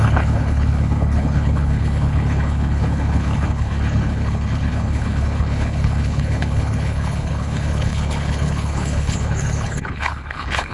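Canal narrowboat engine running steadily with a low, even hum. It cuts off abruptly about ten seconds in, and footsteps on the towpath follow.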